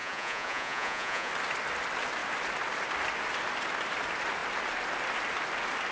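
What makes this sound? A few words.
applause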